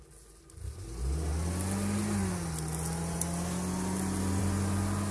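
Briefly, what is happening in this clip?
UAZ-469 engine straining stuck in a flooded mud ditch.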